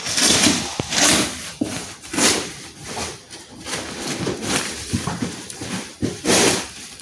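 Large cardboard carton and its plastic wrapping rustling and scraping as it is handled and tipped upright on a tiled floor, in several separate bursts.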